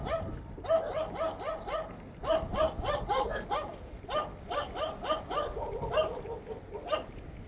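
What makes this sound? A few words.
dog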